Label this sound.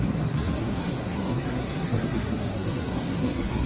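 train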